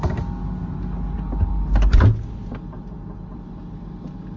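Refrigerator door swung shut with one loud thud about two seconds in, heard from inside the fridge; after it the fridge's steady hum carries on, quieter and duller with the door closed.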